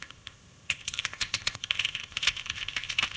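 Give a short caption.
Typing on a Cannonkeys Bakeneko60 mechanical keyboard with lubed tactile Terry frankenswitches (Cherry housings, T1 stems, Gateron yellow springs), an FR4 plate and GMK keycaps: a steady stream of keystrokes, broken by a few brief pauses.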